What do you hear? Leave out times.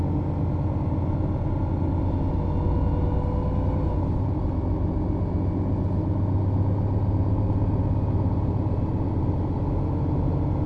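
MAN Lion's City NÜ 273 city bus's diesel engine running under way, its pitch slowly rising and falling as the bus changes speed.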